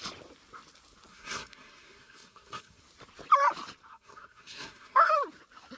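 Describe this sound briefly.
A pack of Ariégeois scent hounds baying.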